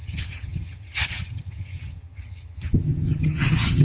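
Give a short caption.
A hand tool digging and scraping in soil among leafy vines, with scattered clicks and rustles. Several loud low rumbles come and go.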